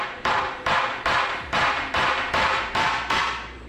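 Claw hammer nailing the corner joint of a wooden door jamb frame: a steady run of about ten sharp blows, two to three a second.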